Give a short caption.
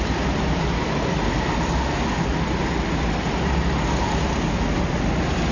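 Several racing go-karts lapping an indoor track: a continuous, loud mechanical drone of karts running together, with no single pass standing out.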